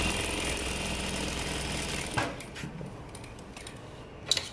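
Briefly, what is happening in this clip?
Electric sewing machine stitching a dart.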